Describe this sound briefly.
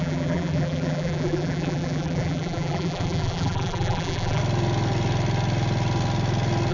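Single-screw palm fruit oil press running as it presses palm fruit, a steady machine hum from its drive.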